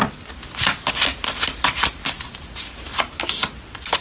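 A tarot deck being shuffled and handled by hand: a run of light, quick card flicks and taps.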